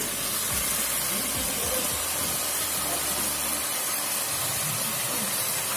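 Onion-tomato masala frying in a pan, a steady sizzling hiss, with a brief sharp sound just before the end as marinated chicken pieces drop in from a steel bowl. A low thumping beat runs underneath.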